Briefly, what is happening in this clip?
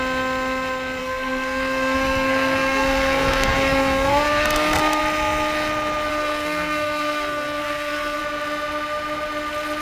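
Motor and propeller of a radio-controlled model airplane, heard from a camera on board.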